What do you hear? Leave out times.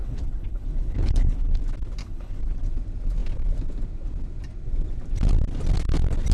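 Off-road vehicle driving over a rough dirt track: a steady low rumble of engine and tyres, with a few louder, rougher stretches.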